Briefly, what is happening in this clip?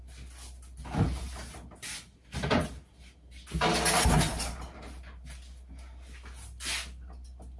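A series of knocks and clatters, about seven spread out with pauses between them.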